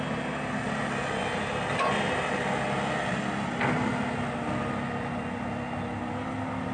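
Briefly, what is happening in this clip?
Komatsu PC120-5 hydraulic excavator's diesel engine running steadily while it digs sand, with about nine sharp knocks from the bucket and arm scattered through.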